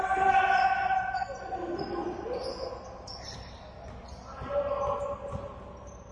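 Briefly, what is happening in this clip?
Basketball being dribbled and bounced on a wooden court in an echoing sports hall, with players shouting.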